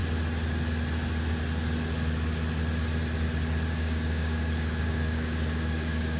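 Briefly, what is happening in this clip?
Steady engine drone inside a light aircraft's cabin in flight.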